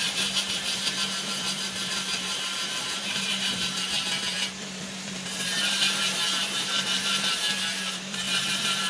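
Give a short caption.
Electric angle grinder running with an abrasive disc ground against the steel reel blades of a manual reel lawn mower, sharpening them.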